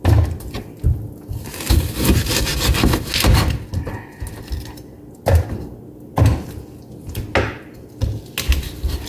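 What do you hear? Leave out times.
Kitchen knife cutting raw chicken on a plastic cutting board: irregular knocks of the blade against the board.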